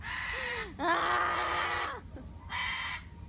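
A white cockatoo screeching in repeated calls, each under a second long, with short gaps between them.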